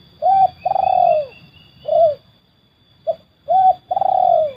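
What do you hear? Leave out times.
Spotted dove (terkukur) cooing in the 'seladang gantung' call type.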